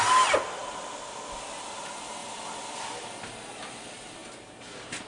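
Pneumatic air nibbler running as it cuts along a strip of sheet metal: a steady hiss of exhaust air with a thin whine. It is loudest in the first half second, then fades slowly.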